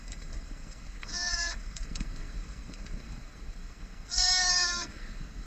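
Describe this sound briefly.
Sheep bleating faintly, two calls.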